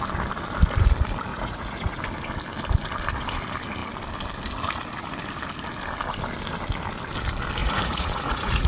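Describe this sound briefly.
Beef and potato stew sizzling and bubbling in an uncovered kazan after long slow cooking.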